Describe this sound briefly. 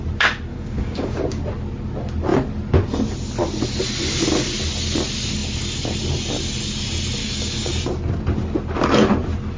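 Inflated latex balloons squeaking and rubbing against each other as they are handled and twisted.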